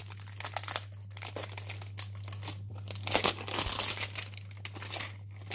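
Clear plastic shrink-wrap crinkling and tearing as it is pulled off a cardboard product box, in irregular crackles with a steady low electrical hum beneath.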